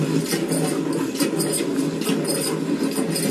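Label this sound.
milking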